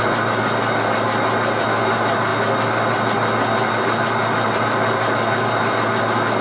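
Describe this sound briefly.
Sound-equipped HO scale model diesel locomotives, a pair of EMD 'Jeep' road switchers, running notched up under load while shoving a long string of freight cars: a steady diesel engine drone.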